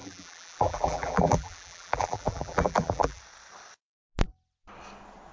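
Handling noise: two runs of sharp knocks and clicks, then a moment of dead silence broken by one loud sharp pop, typical of an edit or restart in the recording.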